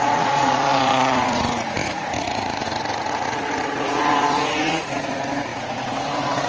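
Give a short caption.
Small two-stroke engines of pocket mini bikes racing, a buzzing whine that rises and falls in pitch as the riders open and close the throttle through the corners.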